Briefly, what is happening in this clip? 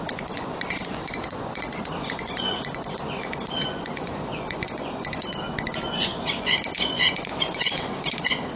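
Light tapping and clicking in irregular quick runs, with a few bird chirps now and then.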